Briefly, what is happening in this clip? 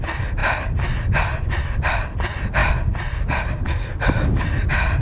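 A runner's heavy panting during a hard tempo run.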